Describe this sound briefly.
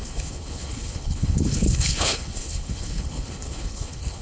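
Small campfire of reed stalks and sticks crackling with scattered sharp pops, over a steady low rumble.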